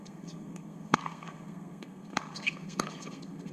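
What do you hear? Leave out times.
Pickleball paddles striking the plastic ball in a rally.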